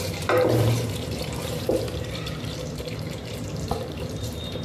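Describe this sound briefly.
Kitchen sounds: a few sharp knocks and clinks of utensils against cookware over a steady low hum.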